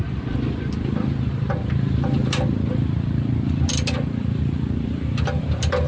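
Freshly overhauled stationary generator engine running steadily, with a few sharp clicks over the engine noise.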